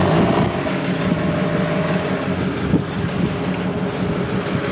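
EMD F7 diesel locomotive's 16-cylinder two-stroke engine running with a steady low drone as the train moves slowly.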